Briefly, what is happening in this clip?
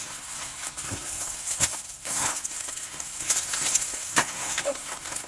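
Diamond-painting canvas and its clear plastic cover sheet rustling and crinkling as the large sheet is handled and turned over, with irregular crackles.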